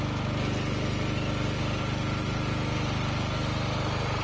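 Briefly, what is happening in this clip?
MTD ThorX OHV single-cylinder four-stroke engine on a garden tiller, running steadily.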